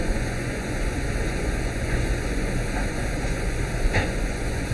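Steady background noise: an even hiss over a low hum, with a faint click about four seconds in.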